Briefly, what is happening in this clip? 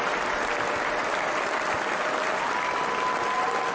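Large convention crowd applauding steadily, with a few long held notes over it.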